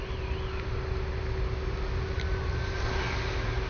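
Steady low outdoor rumble with a faint constant hum; a faint warbling tone stops about a second in.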